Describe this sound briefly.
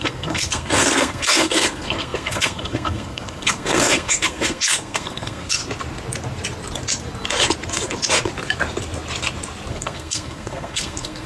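A person eating soup noodles: several loud slurps of noodles drawn into the mouth, with wet chewing and small mouth clicks between them.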